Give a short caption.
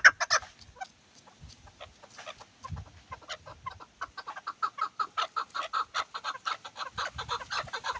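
Chukar partridge calling.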